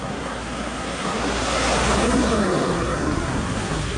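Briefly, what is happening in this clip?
A small hatchback car driving past close by.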